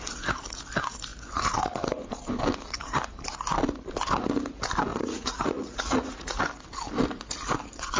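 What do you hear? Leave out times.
Refrozen freezer frost being bitten and chewed.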